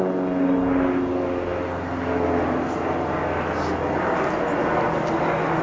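Twin-engine propeller airplane passing overhead: a droning hum made of several tones that slide slightly lower in pitch and fade about three and a half seconds in, leaving a broad rushing sound.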